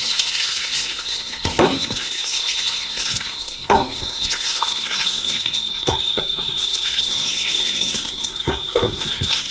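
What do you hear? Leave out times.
Kitchen tap running into a stainless steel sink while pieces of fish are rinsed by hand under the stream, with splashing. A high thin whistle slowly drops in pitch throughout.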